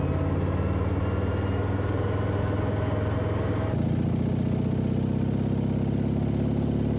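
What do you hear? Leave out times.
Motor vehicle engine running steadily.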